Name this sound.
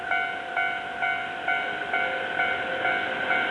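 level crossing bell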